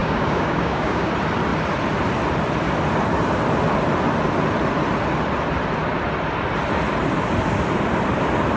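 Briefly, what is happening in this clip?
Small ocean waves breaking just offshore and washing up over wet sand at the water's edge: a steady rushing surf noise.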